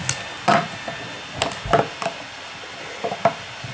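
Plastic Lego bricks clicking and tapping as a small brick-built safe is handled and set on a wooden table: a soft thump at the start, then a handful of short, sharp clicks spread over the few seconds.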